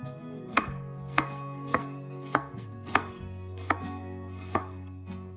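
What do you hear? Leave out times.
Chef's knife dicing a red onion on a wooden cutting board.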